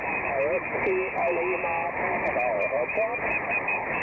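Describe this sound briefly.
Single-sideband shortwave reception on the 40 m band through a Kenwood TS-590 transceiver.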